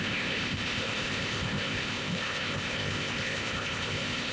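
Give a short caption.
Diesel engines running steadily, from a concrete mixer truck with its drum turning and the trailer concrete pump it is feeding.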